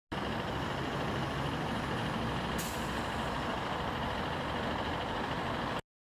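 Road traffic noise: a steady rush of tyres and engines from vehicles on the road, with a brief high hiss about three seconds in. It starts and cuts off abruptly.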